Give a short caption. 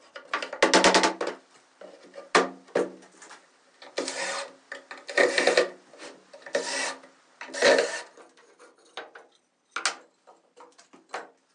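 Wood being rubbed and scraped by hand in a long run of short, irregular strokes.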